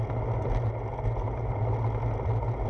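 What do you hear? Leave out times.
Steady low rumble of wind and tyre noise picked up by a handlebar-mounted GoPro Hero 4 on a moving bicycle, with faint small knocks from bumps in the path.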